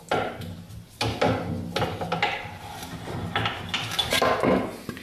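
Irregular metal clinks and knocks of hand tools and steel parts being handled on a benchtop milling machine, about five separate bursts.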